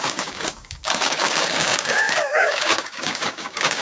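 Plastic compost bag crinkling and rustling as hands dig into it and scoop out damp, clumpy compost. A brief faint wavering call sounds about halfway through.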